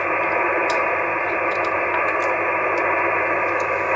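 Steady hiss of band noise from an Icom IC-756PRO HF transceiver receiving on the 75-metre band, an open channel with no station talking. The hiss is held to the narrow band of a voice-radio channel.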